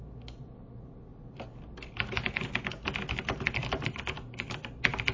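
Computer keyboard typing: a single keystroke just under half a second in, then quick runs of keystrokes from about two seconds on, broken by brief pauses.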